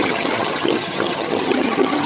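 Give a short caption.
Steady rushing noise, like moving air or water.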